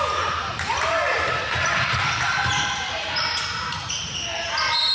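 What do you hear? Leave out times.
Basketball game in an echoing gym.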